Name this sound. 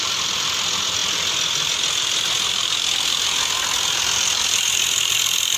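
tractor engine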